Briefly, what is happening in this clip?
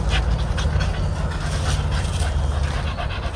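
Spaniel panting rapidly at close range over a low rumble.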